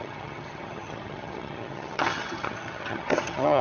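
Sharp cracks of a cricket bat striking the ball in the nets, a loud one about two seconds in and another about a second later, followed by a man's exclamation near the end.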